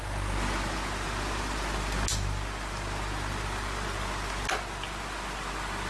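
Hampton Bay pedestal fan's motor humming steadily. Two sharp plastic clicks, about two and a half seconds apart, come as a hand handles the back of the motor housing.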